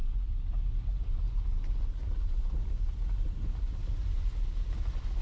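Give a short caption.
A vehicle driving along, with a steady low rumble of engine and road noise.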